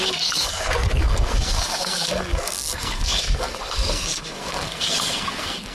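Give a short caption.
River water rippling and splashing, with uneven low gusts of wind buffeting the microphone.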